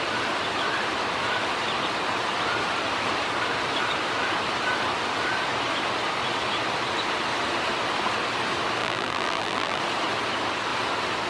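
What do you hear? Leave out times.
Ducklings peeping in runs of short, quickly repeated calls while feeding, over a steady rushing background noise.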